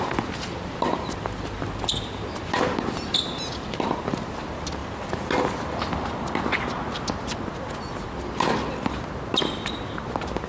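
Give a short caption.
Tennis ball struck by racquets and bouncing on a hard court during a rally.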